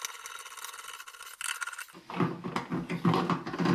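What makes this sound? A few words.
screwdriver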